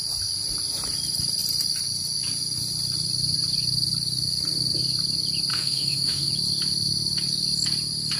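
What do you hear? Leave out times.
Steady high-pitched chorus of insects in the bankside vegetation, a continuous shrill buzz, with a faint low hum underneath.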